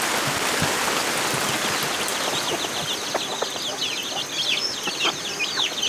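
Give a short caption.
Rain hissing steadily.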